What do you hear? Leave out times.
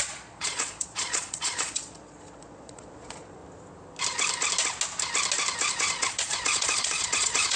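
Airsoft Thompson M1A1 submachine gun firing. First come scattered single shots; after a short pause come two long, rapid full-automatic bursts.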